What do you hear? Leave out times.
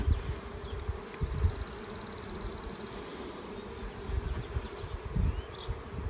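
Honey bees buzzing around an open hive as a brood frame is lifted out, a steady hum throughout.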